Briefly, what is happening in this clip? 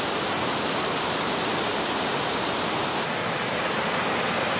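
Steady rush of river water spilling over a low weir, its tone shifting abruptly a few times.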